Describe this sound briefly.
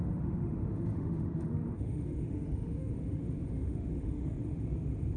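Airliner cabin noise heard at a window seat: a loud, steady rumble of the jet engines and rushing air.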